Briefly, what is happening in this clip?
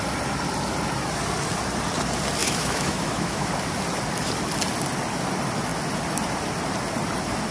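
Water rushing steadily through a breach in a beaver dam, pouring over a small drop as foaming whitewater into the ditch below, with a few faint knocks along the way.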